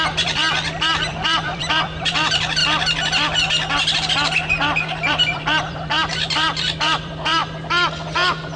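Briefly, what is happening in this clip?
A loud chorus of many birds calling at once in rapid, overlapping repeated calls.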